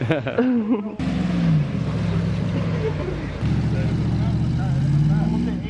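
A brief bit of a woman's voice, then from about a second in the pickup truck's engine runs under load as it pushes the boat over the sand, its pitch sagging and then climbing again near the end.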